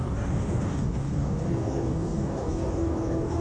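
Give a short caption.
Off-road race buggy's engine held at steady high revs at racing speed, over a constant rush of wind and dirt-track noise.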